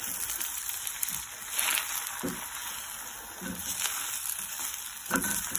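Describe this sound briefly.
Beaten eggs sizzling steadily in butter and olive oil over low heat, while a silicone spatula pushes them around the frying pan with occasional short scrapes and taps.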